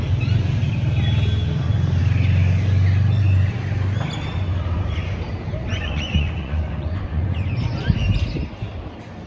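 Outdoor ambience with birds chirping now and then. A low rumble runs through the first few seconds, then drops away.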